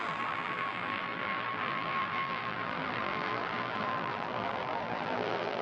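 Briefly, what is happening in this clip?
Airbus A380-861's four Engine Alliance GP7200 turbofans at takeoff power.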